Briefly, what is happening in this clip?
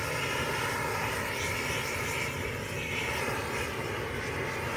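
Large flamethrower-style torch blasting a continuous jet of flame: a loud, steady rushing roar with a slowly wavering tone.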